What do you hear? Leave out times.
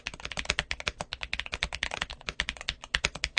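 Steady, fast typing on a GMK67 mechanical keyboard fitted with Milk Princess linear switches (MMD Princess stem and 53 g spring in a Gateron Milky Red housing) and YQ Dolch Cherry keycaps: a dense, unbroken stream of keystrokes.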